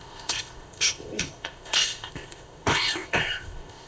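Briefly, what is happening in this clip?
Close-up mouth sounds of a man eating extra-spicy instant noodles: slurping the strands in, wet chewing and lip smacks, with scattered small clicks.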